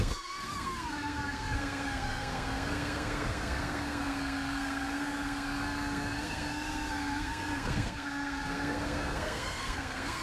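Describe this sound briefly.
FPV quadcopter's brushless motors whining steadily, picked up by the onboard camera, with wind noise underneath.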